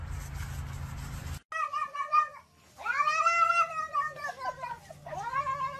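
A cat meowing three times: a short meow, then two long, drawn-out meows that rise and then fall in pitch. A low steady rumble comes before the meows and cuts off abruptly.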